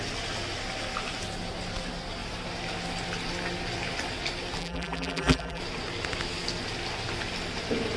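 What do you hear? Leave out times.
Onion, garlic, ginger and green chilli masala paste sizzling and bubbling in oil in a steel kadai while a steel ladle stirs and scrapes it, the masala still cooking toward the point where the oil separates. Sharp clinks of the ladle against the pan.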